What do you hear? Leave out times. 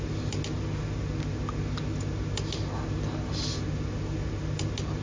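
Computer mouse clicking.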